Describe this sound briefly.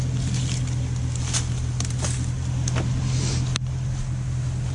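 Truck engine running steadily, a constant low hum, with scattered light clicks and knocks over it.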